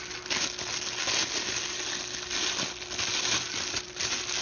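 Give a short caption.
Clear plastic packaging bag crinkling as it is handled and pulled open, with frequent sharp crackles.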